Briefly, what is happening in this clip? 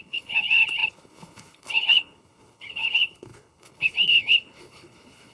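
Whistles held in the mouth toot in four short, wavering bursts, set off by laughter: the players fail to hold the whistle silent.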